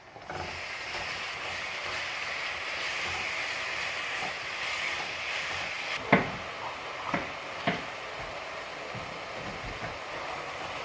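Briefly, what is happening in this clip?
Seasoned chicken pieces frying in a non-stick pan.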